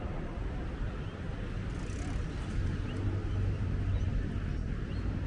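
A motor vehicle's engine hum over steady outdoor background noise, loudest around the middle.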